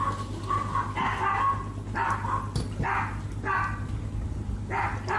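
A dog barking repeatedly, about eight short barks spaced half a second to a second apart.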